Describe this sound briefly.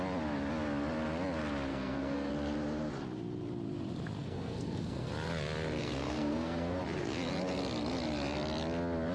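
Pit bike engines revving up and down in repeated waves as the bikes are throttled on and off, with more than one bike at times.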